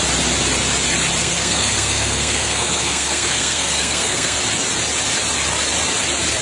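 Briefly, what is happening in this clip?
Steady rush of water, a dense even hiss without breaks.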